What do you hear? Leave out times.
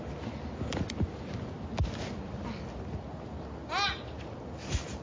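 Scattered footsteps and handling bumps on a tablet being carried outdoors.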